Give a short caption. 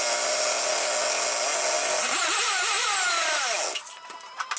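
Loud whirring of a motor.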